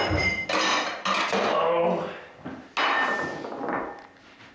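Tableware clattering: about five sharp knocks in the first three seconds, several with a brief metallic ringing, then it dies away.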